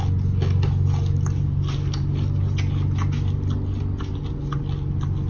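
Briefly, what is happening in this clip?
Close-up chewing and biting of a bacon and egg omelet, with many small wet mouth clicks over a steady low hum.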